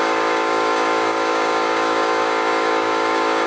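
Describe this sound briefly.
21-gallon Central Pneumatic air compressor running steadily at an even pitch, its pump filling the tank while the pressure climbs toward the pressure switch's cut-out at just over 100 psi.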